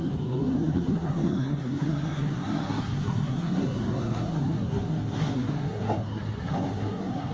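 Engines of large touring motorcycles running as the bikes ride slowly past, a steady low engine note that shifts a little in pitch.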